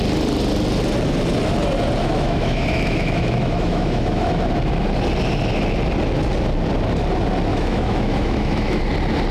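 Go-kart engine running under load, heard from on board the kart. It is loud and overloaded on the camera's microphone, and its pitch rises and falls a little.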